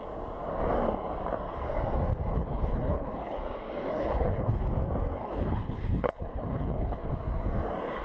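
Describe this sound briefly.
Skateboard wheels rolling and rumbling over a concrete bowl, with a few sharp clacks of the board.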